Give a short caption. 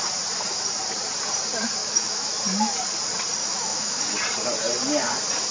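Steady, high-pitched insect chorus of crickets or cicadas, with a few faint short calls scattered over it.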